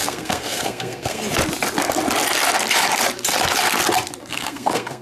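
Clear plastic shrink-wrap and foil card packs crinkling as a trading-card box is unwrapped and opened and its packs are handled, in irregular crackly bursts that thin out near the end.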